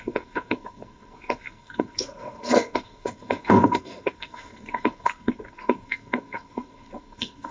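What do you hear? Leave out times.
Close-up eating sounds.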